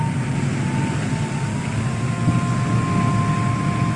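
Steady low rumble of street traffic, with a thin steady high tone above it; a second, lower tone joins about halfway through.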